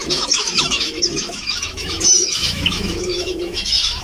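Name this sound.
birds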